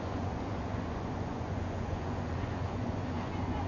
Bitan Rd., 新店區, New Taipei City - Hot weather
Cicadas cry, Bird calls, Traffic Sound
Zoom H2n MS+ XY
New Taipei City, Taiwan, 1 August 2015, ~15:00